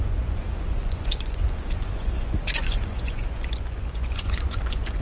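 Thick sauce poured from a plastic measuring jug onto sliced raw potatoes in a bowl, splatting and dripping in irregular small plops over a low steady hum.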